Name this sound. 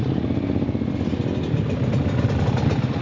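dirt bike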